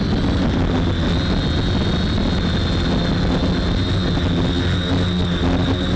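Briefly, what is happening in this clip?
Four brushless outboard motors (2212, 1000 kV) and propellers of a small H-frame quadcopter, heard from its onboard camera, running steadily in flight with a high whine.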